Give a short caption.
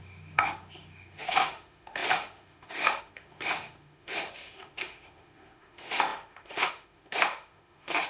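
Kitchen knife chopping taro leaf stalks on a wooden cutting board.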